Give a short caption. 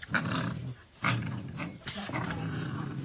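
Rottweilers, an adult and a puppy, growling steadily as they wrestle, with a few short, louder outbursts.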